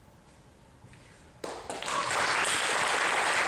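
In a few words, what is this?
applause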